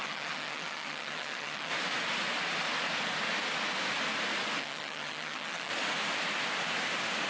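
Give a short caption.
Great Falls of the Potomac River: whitewater cascades and rapids rushing over rock, a steady, unbroken rush of water.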